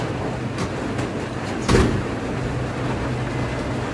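Handling clicks and light knocks of metal parts as a steering damper and rubber O-ring are fitted to a scooter's steering bracket: a sharp click at the start, two faint ticks, and a louder knock about two seconds in, over a low steady hum.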